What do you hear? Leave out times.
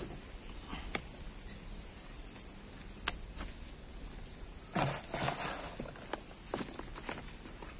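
A steady, high-pitched chirring of insects, crickets or similar, with scattered faint rustles and light clicks as hands press coconut husk pieces and brick bits into a plastic pot.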